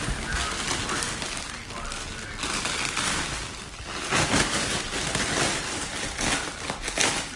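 Clear plastic packaging around a collapsible cat tunnel toy crinkling as it is handled and dangled, in irregular bursts.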